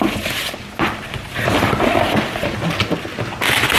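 Hands opening a ribbon-tied cardboard gift box: soft rustling and a couple of sharp clicks, then tissue paper rustling and crinkling loudly near the end as it is pulled back.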